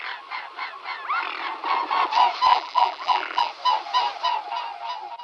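Waterfowl honking: a rapid series of pitched nasal honks, about four to five a second, a few sliding upward, loudest in the middle and fading near the end.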